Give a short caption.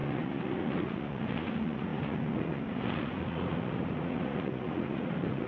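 Inside a moving city bus: the bus engine running and road rumble, a steady noise with a low engine hum that shifts slightly in pitch as the bus drives along.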